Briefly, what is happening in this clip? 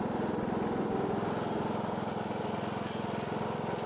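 Riding lawn mower's 12.5 hp Briggs & Stratton engine running steadily as the mower is driven along a road.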